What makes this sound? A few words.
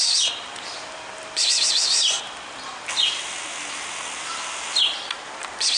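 bird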